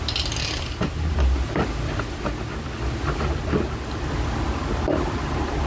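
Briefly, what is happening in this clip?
Snap-off utility knife being handled against a cardboard box: scattered sharp clicks and taps from the knife's blade slider and its point on the cardboard and tape.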